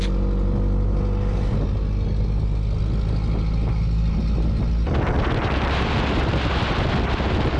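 Pickup truck driving along a road at night, heard from the open back: a steady engine hum, then about five seconds in a loud rush of wind and road noise sets in suddenly.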